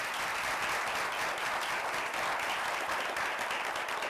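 An audience applauding steadily to welcome a speaker: many hands clapping together in a dense, even wash of sound.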